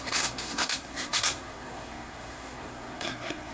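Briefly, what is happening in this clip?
Himalayan pink salt being dispensed over the pork chops.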